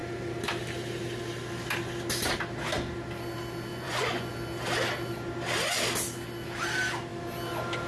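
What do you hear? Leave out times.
DEK Horizon 02i solder paste stencil printer running its automatic print cycle. A steady machine hum runs under a few sharp clicks.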